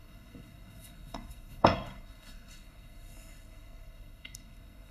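Hand chisel paring out a hinge recess in hardwood: faint scrapes and light ticks, with one sharp click a little under two seconds in, as the hinge is offered into the recess.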